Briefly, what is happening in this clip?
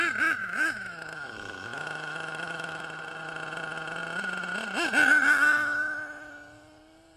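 HPI Trophy nitro buggy's K4.6 HO engine revving in repeated bursts, its buzzing pitch rising and falling as it is throttled up and down.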